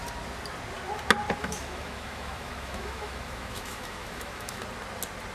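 Plastic and metal laptop parts being handled during disassembly: a few sharp clicks about a second in, the first the loudest, then a few fainter ticks, over a steady low background hum.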